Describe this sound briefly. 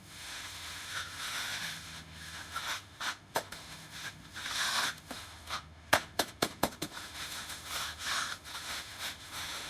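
Diamond-pattern concrete hand float rubbed back and forth over a fresh concrete slab: repeated gritty scraping strokes as it grinds the surface down and fills the holes.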